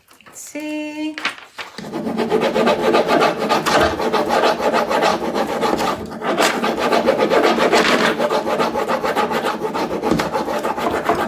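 Rub-on decor transfer being burnished onto a painted wooden bench panel, rubbed firmly through its plastic carrier sheet with quick back-and-forth strokes. The rubbing starts about one and a half seconds in and stops about a second before the end.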